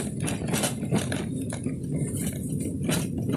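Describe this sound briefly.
Cycle rickshaw (trishaw) rolling along a rough dirt track: steady rolling noise from the tyres, with frequent knocks and rattles from the frame and fittings as it goes over bumps.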